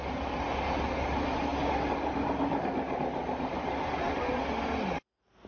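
GWR High Speed Train's Mark 3 coaches rushing past at speed: loud rolling rumble with a clatter of wheels over the rail joints, and a steady hum that drops in pitch just before the sound cuts off suddenly about four and a half seconds in, leaving a faint distant rumble.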